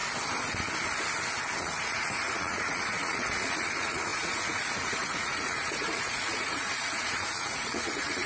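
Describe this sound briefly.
Diced green papaya and potato sizzling in hot oil in an iron kadai, a steady loud hiss, with a few light clicks from the metal spatula stirring them.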